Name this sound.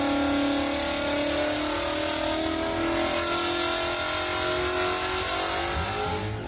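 car engine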